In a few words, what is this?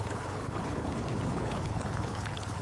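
motorcycle engine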